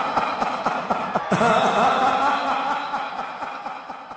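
A man's long, mocking laugh, a rapid run of 'ha's, fading out toward the end.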